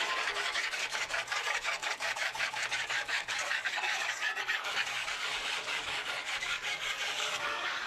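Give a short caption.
Quick, continuous scrubbing strokes on the metal of a grill-smoker, a steady rasping as the oven-cleaner grime is cleaned off.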